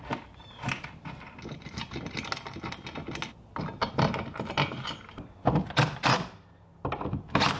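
Small metal clicks and rattles of bolts and washers being fitted into the anchors of a metal wall bracket by hand. Then a cordless drill drives the bolts in, in short bursts near the end.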